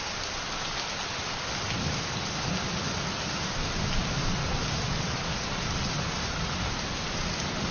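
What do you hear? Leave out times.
Steady rain falling on a hard surface, with a few louder drop hits.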